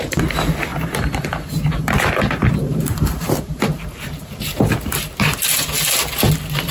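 A knife cutting a block of cheese into cubes on a plastic tray: faint, scattered clicks and scrapes of the blade against the cheese and tray.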